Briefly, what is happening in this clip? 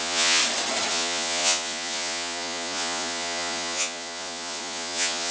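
Metal skewers clicking and tapping against a steel tray as they are pushed through a skipjack tuna fillet, over a steady rushing kitchen background noise.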